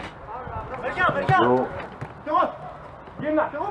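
A man's voice calling out in short phrases, three times, over the background of an outdoor five-a-side-style pitch.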